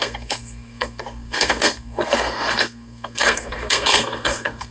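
VHS cassette pushed into the slot of a Magnavox DV220MW9 DVD/VCR combo and taken in by the loading mechanism: a series of clicks, clunks and short mechanical rattles, the sharpest about two seconds in, over a steady low hum.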